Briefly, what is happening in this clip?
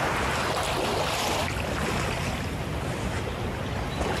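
Small waves lapping on a sandy shore of a calm bay, washing in as soft surges.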